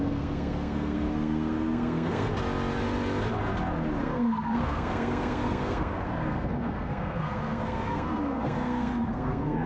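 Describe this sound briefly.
LS V8 engine of a BMW E30 drift car, heard from inside the car on a drift run.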